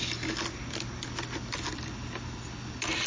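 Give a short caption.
Light metallic clicks and rattles, scattered and irregular with a few sharper ones, from the scabbard's quick clamp and mounting bracket being handled and fitted around an e-bike handlebar, over a faint steady low hum.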